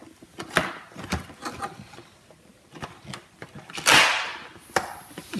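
Cardboard advent calendar being handled as fingers push and pry at a perforated door: scattered taps and scrapes, with one louder burst of cardboard noise about four seconds in.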